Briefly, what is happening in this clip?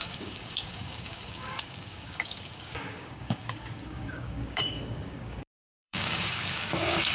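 Mustard oil sizzling as squares of steamed egg-and-cauliflower mixture shallow-fry in an aluminium kadai, with sharp clicks of a metal spatula against the pan and plate.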